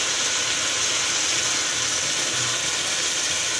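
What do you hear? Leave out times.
Small fish sizzling steadily as they fry in a metal kadai on a gas stove.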